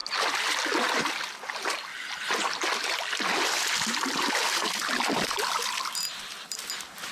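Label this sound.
fish splashing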